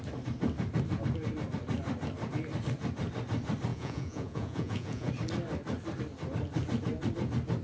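A schnauzer growling continuously in a low, rough rumble while pawing and digging at a fabric throw, the scratching of the cloth running through the growl.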